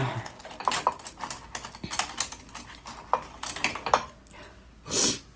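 Irregular light clicks and clinks of kitchen things being handled, with a brief rush of noise about four and a half seconds in.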